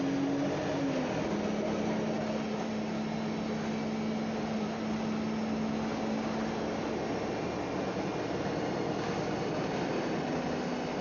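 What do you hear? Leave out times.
Onboard a Wright StreetLite single-deck bus on the move.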